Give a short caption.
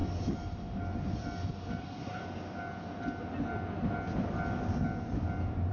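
Seven Stars in Kyushu passenger coaches rolling past over the rails with a steady rumble, their wheels squealing in shifting high tones.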